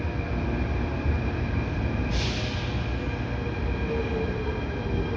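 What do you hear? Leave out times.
Athens Metro train pulling into an underground station and slowing to a stop.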